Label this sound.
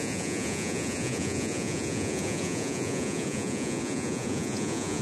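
ocean waves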